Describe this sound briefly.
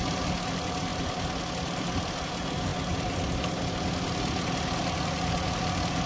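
An engine idling steadily.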